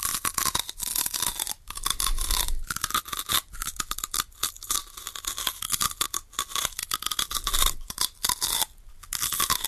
Chomping on celery. Most of the breathing and chewing have been edited out. Enjoy!